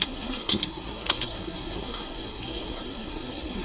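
Typing on a computer keyboard: a handful of separate keystrokes, most of them in the first second and a half, entering a short word into a text field.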